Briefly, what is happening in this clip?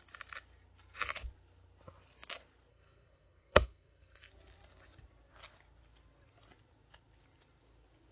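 A machete chopping into a rotten, fibrous palm stump.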